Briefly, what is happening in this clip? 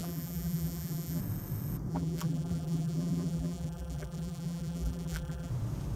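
Steady low rumble on a handheld camcorder's microphone.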